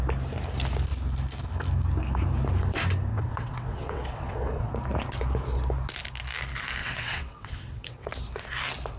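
Bananas pulled off the bunch and their peels torn open by hand, close-miked: a run of sharp snaps, clicks and crackles with short rustles of peel, over a low steady hum.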